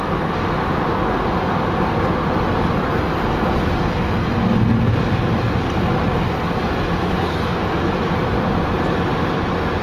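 Steady road and engine noise heard inside a car cruising on a highway, with a slight swell in the low rumble about halfway through.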